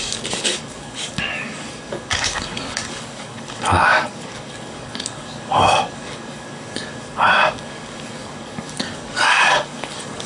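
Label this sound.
breathing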